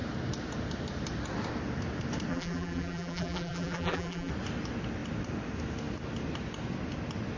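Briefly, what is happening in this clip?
Jewelry laser welding machine running.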